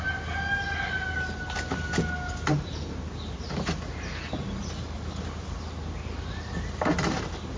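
A rooster crowing once, a long call of steady pitch lasting about two and a half seconds. It is followed by a few short knocks and a sharper knock about seven seconds in.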